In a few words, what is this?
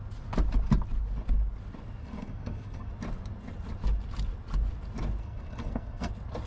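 socket wrench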